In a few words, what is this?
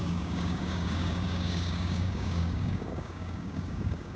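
combine harvester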